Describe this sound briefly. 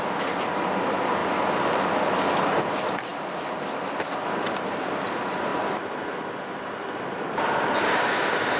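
Steady mechanical noise of a locomotive and sleeper train standing at the platform during coupling, with light metallic clicks and clanks from the coupling work.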